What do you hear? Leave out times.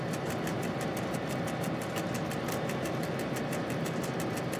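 Diesel engine of a Dr12 diesel-electric locomotive running steadily, heard from inside the driver's cab while the train is under way.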